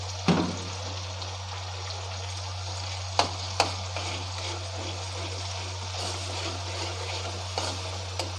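Sliced onions sizzling steadily as they fry in mustard oil in an aluminium kadai, with a few sharp knocks of the spatula against the pan as they are stirred.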